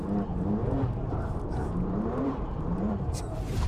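Twin-turbo straight-six of a tuned BMW M2 Competition, running on larger TTE740+ turbos, heard from inside the cabin while driving. Its revs rise and drop back again several times.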